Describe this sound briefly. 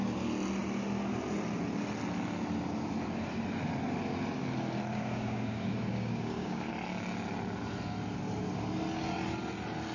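A field of pure stock race cars running laps on a short oval, several engines at race speed overlapping, their pitches shifting up and down as cars pass and go through the turns.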